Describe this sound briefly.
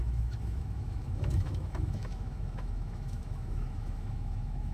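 A van's engine and tyres rumble steadily from inside the cabin as it rolls slowly along a street.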